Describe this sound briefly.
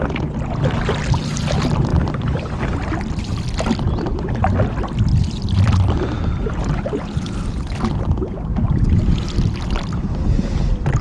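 Oars of an inflatable rowing boat dipping and pulling through calm water.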